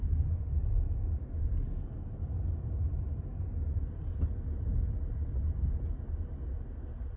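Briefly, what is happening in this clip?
Car driving down a road: a steady low rumble of engine and tyres that swells and eases slightly.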